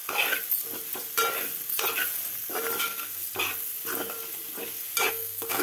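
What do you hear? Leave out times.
Slotted metal spatula scraping and stirring ivy gourd (dondakaya) fry around a metal pot, over a steady sizzle of frying oil.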